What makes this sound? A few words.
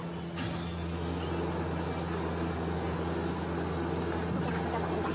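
machine hum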